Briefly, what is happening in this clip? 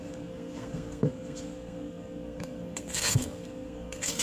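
Hands pulling apart and turning salted napa cabbage leaves in a bowl: short, intermittent bursts of crisp, wet rustling and tearing, with a few light knocks.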